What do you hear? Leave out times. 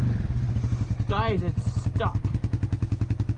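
Polaris Sportsman ATV engine revved up and down again and again while the quad is stuck in snow.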